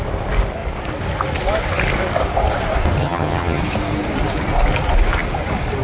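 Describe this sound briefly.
Boat underway at sea: steady rushing wind on the microphone and water washing along the hull, over a low rumble, with faint chatter of passengers.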